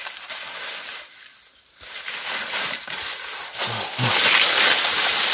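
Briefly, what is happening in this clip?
Leaves and stems of a wild grape vine and grass rustling as hands push through them.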